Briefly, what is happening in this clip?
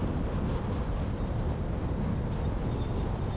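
Steady wind rush and road noise of a car driving, with wind buffeting the microphone. A faint thin high tone comes and goes.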